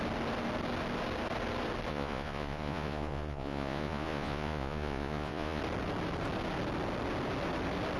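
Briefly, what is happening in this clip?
IMCA dirt modified's V8 engine at racing speed, heard from inside the car very loud and harsh, with wind noise on the microphone.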